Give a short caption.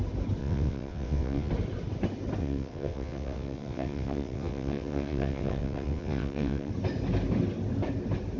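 EMD diesel-electric locomotive rolling through a rail yard, heard from aboard: wheels clicking over rail joints and points above a steady low rumble.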